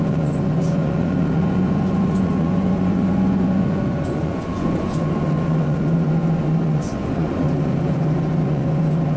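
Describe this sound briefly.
Cabin running sound of a Mitsubishi Fuso Aero Midi MK bus (KK-MK23HH) with its SOHC 6M61 inline-six diesel pulling steadily on the road.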